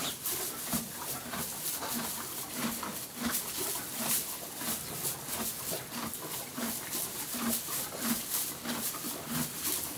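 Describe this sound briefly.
A horse chewing hay in a stable.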